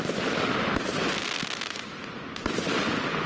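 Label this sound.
fireworks cake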